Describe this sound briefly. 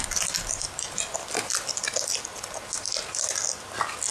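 Sulphur-crested cockatoos cracking and crunching seed in their beaks: a quick, irregular run of sharp cracks and crunches with no pause.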